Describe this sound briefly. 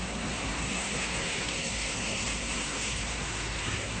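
Diesel engines of tour coaches running steadily as the buses move slowly past at close range, a low engine hum under road noise.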